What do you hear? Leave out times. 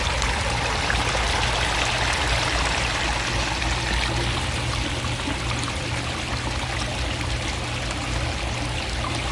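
Backyard pondless waterfall.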